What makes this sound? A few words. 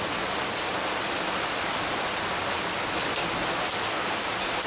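rain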